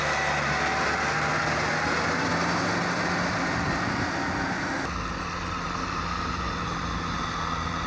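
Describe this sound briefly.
Kubota M6040 tractor's four-cylinder diesel engine running steadily under load as it works a muddy rice paddy.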